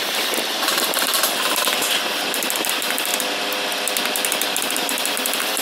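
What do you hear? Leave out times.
Quick runs of faint taps from a hammer striking a wooden drift, knocking the new copper coils down into the slots of a large three-phase AC motor stator during rewinding.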